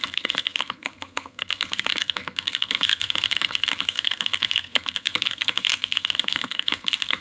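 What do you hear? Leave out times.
Fast, continuous typing on a CKC Aksara 60 custom mechanical keyboard with lubed Pewter light-tactile switches, a top-mounted aluminium plate and GMK keycaps, keystrokes following one another in quick succession.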